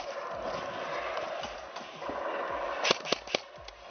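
Steady rustle and scuffing of movement through dry leaf litter, broken about three seconds in by three sharp airsoft gun shots in quick succession.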